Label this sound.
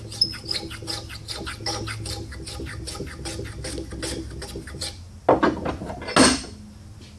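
hand plane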